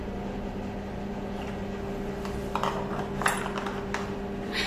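A few light clinks and knocks of kitchen utensils and dishes over a steady low hum.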